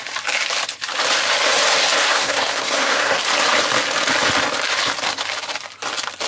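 Dry Quikrete crack-resistant concrete mix pouring out of its paper bag into a plastic mixing tub, a steady hiss with the paper bag crinkling and rustling as it is shaken empty, broken by a couple of brief pauses early on.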